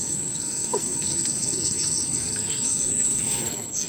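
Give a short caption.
Outdoor ambience: a steady high-pitched insect drone with many short, high chirps and a few faint ticks.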